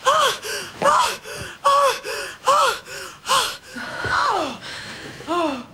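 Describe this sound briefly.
A woman's cries of pleasure.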